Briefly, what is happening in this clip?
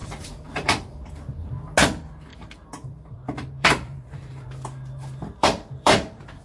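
Plastic retaining clips of a Talbot Express van's front door trim panel snapping loose as the panel is prised off: five sharp snaps.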